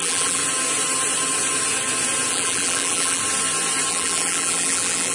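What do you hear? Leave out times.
Electric kitchen mixer motor running steadily.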